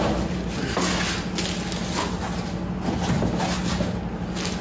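Handling of a cardboard box and a plastic-wrapped multi-effects pedal: rustling and rubbing, with a sharp knock at the very start, another about a second in and a few lighter clicks later, over a steady low hum.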